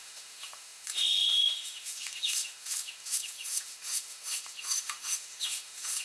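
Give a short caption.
Climbing perch being scaled and cut against the blade of a boti, the fixed, upright curved blade of a Bengali kitchen.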